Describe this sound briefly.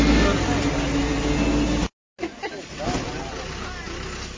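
Bus engine running under way with road noise, heard from inside the cab.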